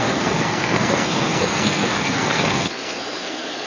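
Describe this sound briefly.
Steady rushing hiss of water spilling over a small concrete weir and running through a shallow, rocky stream.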